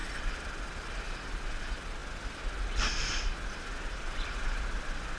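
Steady wash of surf on rocks with wind rumbling on the microphone, and a short, hard exhale from the tired angler about two and a half seconds in.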